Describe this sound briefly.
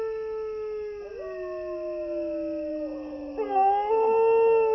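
Dog howling.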